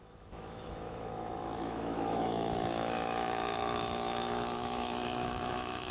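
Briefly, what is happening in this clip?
A motor vehicle's engine passing close by.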